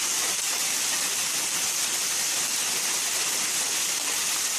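A steady, even hiss of outdoor noise with no distinct events, sounding like rain.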